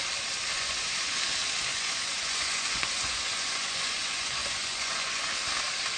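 Sawi greens stir-frying in a hot wok: a steady sizzle, with the occasional click and scrape of a spatula tossing the vegetables.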